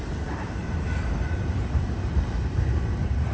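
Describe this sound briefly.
Freight cars rolling slowly through a yard during switching: a steady low rumble of wheels on the rails, with faint high squeals now and then.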